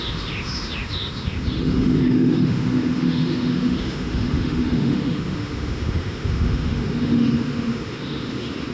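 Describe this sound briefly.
Small songbirds singing, with many quick downward-sweeping chirps over a faint outdoor background rumble.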